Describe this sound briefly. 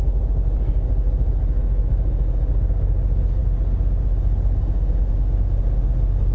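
Semi truck's diesel engine running steadily at road speed, with tyre and road noise, heard from inside the cab as a constant low rumble.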